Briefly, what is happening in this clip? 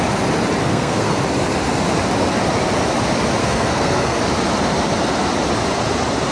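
River whitewater rapids rushing steadily, an even wash of water noise.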